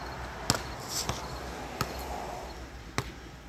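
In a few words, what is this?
impacts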